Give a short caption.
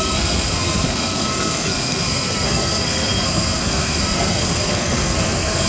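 Jet aircraft turbine running steadily on the apron.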